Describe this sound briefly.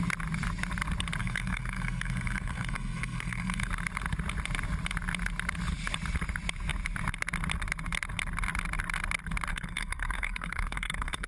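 Flat-nose school bus engine running hard and steady under racing load, heard from inside the cab, mixed with a constant noisy rumble of the bus at speed.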